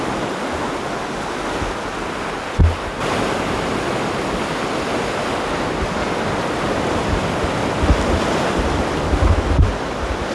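Surf breaking and washing on a beach, a steady rushing noise. Two brief low thumps on the microphone, about three seconds in and near the end.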